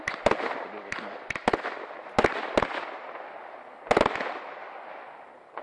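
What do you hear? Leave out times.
Fireworks display.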